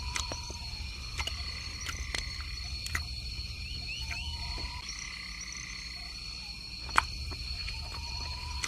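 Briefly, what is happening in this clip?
Chorus of calling frogs and insects.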